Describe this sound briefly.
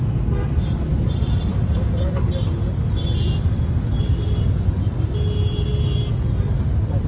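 Street traffic noise with a steady low rumble, and vehicle horns honking.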